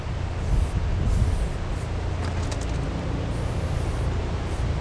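Wind buffeting the microphone with a steady low rumble, overlaid by several short hisses of an aerosol spray-paint can sprayed in intermittent bursts.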